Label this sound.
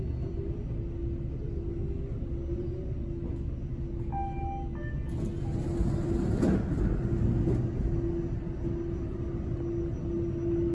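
subway train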